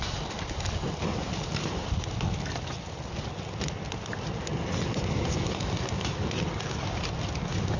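Twigs and kindling crackling and snapping in irregular sharp clicks, with a louder snap about three and a half seconds in, over a steady low rumble.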